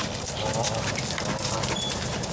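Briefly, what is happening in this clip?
Hoofbeats of a horse cantering on sand arena footing, soft thuds with scattered sharp clicks throughout.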